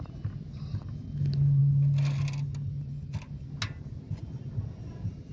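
Baide portable butane stove's ignition knob being turned, with sharp clicks from the piezo igniter as the burner is lit. A low rumble runs underneath, and a louder low hum lasts about two seconds midway.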